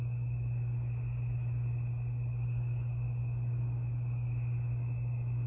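Harbor Breeze Lakeside II ceiling fan motor running with a steady low hum. It has a bad capacitor that leaves it stuck on low speed.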